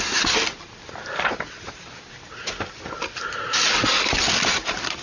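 Crumpled packing paper rustling and a cardboard shipping box being handled as magazines are pulled out, with a few soft knocks.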